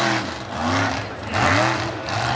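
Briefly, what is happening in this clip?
Mega truck's engine revving hard as the truck churns through a mud pit, its pitch climbing and falling again and again.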